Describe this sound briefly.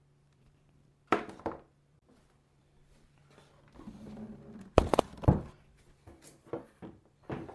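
Handling noise from a coiled power cable being unwrapped and plugged into the back of a portable power station: a string of separate clicks and knocks.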